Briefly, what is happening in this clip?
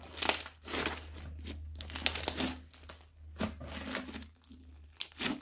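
Crunchy slime crackling as hands squeeze, fold and stretch it.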